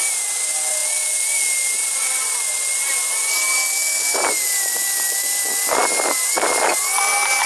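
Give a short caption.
Electric angle grinder with a sanding disc running against a brass boat propeller blade: a steady high whine that shifts slightly in pitch now and then, over the hiss of abrasive on metal.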